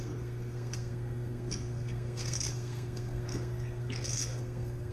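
Poker chips clicking faintly as they are handled at the table, in a few short clusters of clicks over a steady low hum.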